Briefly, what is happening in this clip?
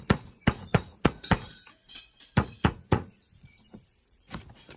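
Cleaver chopping shallots, garlic and lemongrass on a wooden chopping board: sharp knocks.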